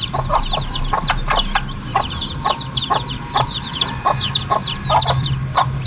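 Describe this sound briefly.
Domestic chicks peeping nonstop in quick, high, falling cheeps while they peck at rice grains, with a hen's clucking underneath.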